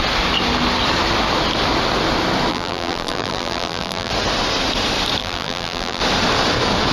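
Steady rushing noise of outdoor street ambience, an even hiss without any clear single event.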